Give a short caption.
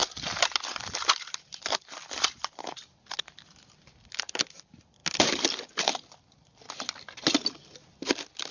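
Shoes crushing a crust of ice and snow underfoot, a long run of sharp irregular crunches.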